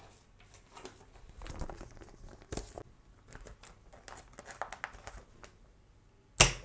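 Clear plastic photocard sleeve pages crinkling and rustling as they are handled on a ring binder, with a few small clicks. Near the end comes one sharp, loud click as the metal binder rings are snapped shut.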